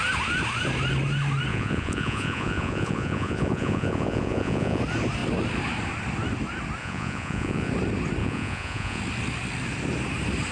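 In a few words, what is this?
siren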